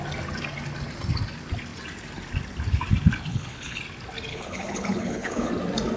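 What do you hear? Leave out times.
Pond water sounds.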